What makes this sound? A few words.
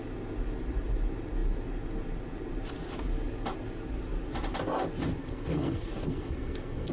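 handling noise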